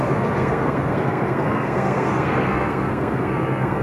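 Steady low outdoor rumble with a faint hum, without any distinct event.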